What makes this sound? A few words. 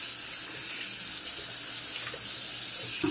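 kitchen tap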